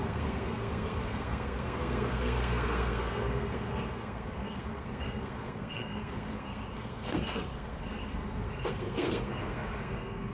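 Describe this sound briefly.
Hot pineapple-peel water poured through a metal mesh strainer into a glass mug, splashing as the mug fills, over a steady low rumble.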